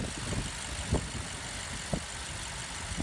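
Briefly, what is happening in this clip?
BMW X6 M's twin-turbo V8 idling steadily, just after a start, heard through the open hood without revving.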